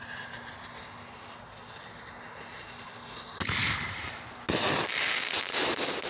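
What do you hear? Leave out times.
Crackling artillery shell fireworks.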